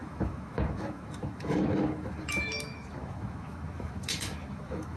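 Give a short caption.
Hands handling a plastic EAS security bottle-neck tag on a glass bottle: rustling and scattered sharp clicks and taps as the tag's loop is put around the neck and pulled tight.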